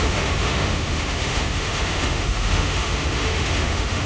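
Heavy rain beating on a moving truck's windshield and cab, mixed with steady road and engine noise, heard from inside the cab.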